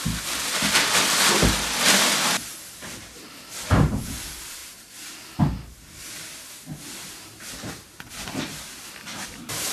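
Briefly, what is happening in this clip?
Dry hay rustling as it is carried and spread by hand over a wooden floor, with scattered knocks and bumps on the wooden boards.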